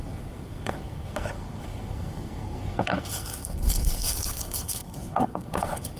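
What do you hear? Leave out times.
Kitchen knife chopping vegetables on a wooden cutting board: irregular, sharp knocks of the blade hitting the board.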